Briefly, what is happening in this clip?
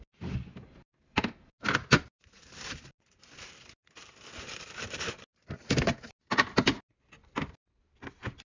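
Groceries being stacked into a refrigerator: a steady run of short clinks, knocks and clunks as glass drink bottles, cans and packaged foods are set down on shelves and into clear plastic fridge bins.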